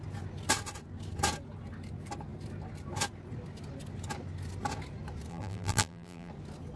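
Kitchen knife peeling pumpkin pieces over a stainless-steel cutting board: scattered sharp metallic clicks and taps as the knife and pumpkin pieces hit the board, the loudest about half a second in, over a low steady hum.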